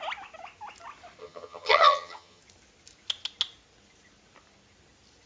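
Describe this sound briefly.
Guinea pigs wheeking, the food-begging call, with lettuce in sight but out of reach.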